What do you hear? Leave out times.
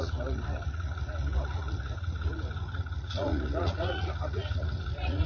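Farm tractor engine running steadily, under scattered men's voices talking.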